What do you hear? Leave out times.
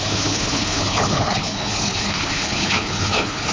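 Sany SY215C hydraulic excavator's diesel engine running steadily under load with a strong hydraulic hiss, as its demolition attachment works a concrete wall; sharp knocks and clatter of breaking concrete and falling debris come through several times.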